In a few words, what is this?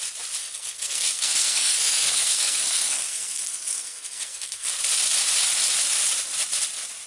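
dog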